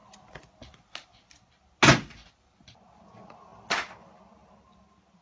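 Two sharp thumps in a small room, the louder about one and a half seconds in and a weaker one about three and a half seconds in, with a few light clicks and a faint steady hum underneath.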